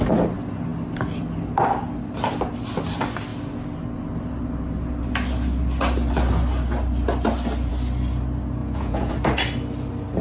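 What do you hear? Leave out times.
Kitchenware being handled: scattered clinks and knocks of jugs, measuring cups and a utensil being picked up and set down around a plastic mixing bowl, with soft rustling between them, over a steady low hum.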